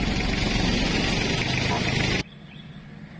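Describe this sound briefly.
Road traffic noise.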